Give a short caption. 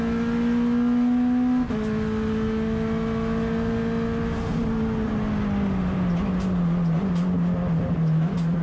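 Mitsubishi Lancer Evolution X race car's turbocharged 4B11 four-cylinder at full throttle, heard from onboard.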